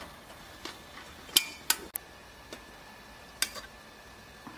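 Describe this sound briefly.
Metal ladle clinking and scraping against the sides of an aluminium stockpot as the pot's contents are stirred: a scatter of short, sharp clinks.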